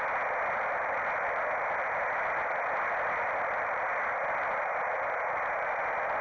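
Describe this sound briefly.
Mini Popwing flying wing's electric motor and propeller in flight, heard through the FPV camera's microphone over the analog video link.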